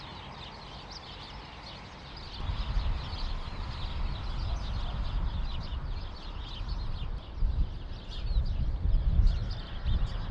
Marysin, Łódź, Polska - chmara wróbli/ a lot of sparrows
a lot of sparrows in winter
Łódź, Poland, 26 January 2015, 12:01